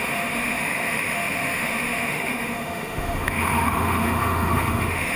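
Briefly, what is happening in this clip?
V8-powered tunnel-hull jet boat running at speed over open water, engine and water rush going steadily.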